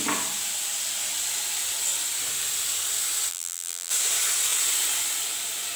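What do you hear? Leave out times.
Spiced tomato masala sizzling in a hot aluminium kadai.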